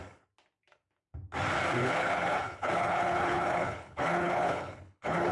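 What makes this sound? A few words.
hand blender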